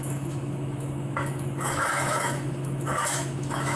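Metal muffin tin rattling and scraping on a tile floor as a husky noses and shoves the tennis balls in its cups, in several short bouts: about one and a half seconds in, around three seconds and near the end.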